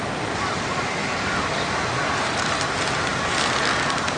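Distant shouting voices of young people playing softball, faint over a steady outdoor background hiss. The voices grow a little louder from about the middle to near the end.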